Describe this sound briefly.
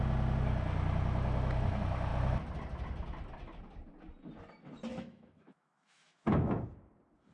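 Tractor engine running while it carries a load of lumber on its loader forks, its speed changing a few times.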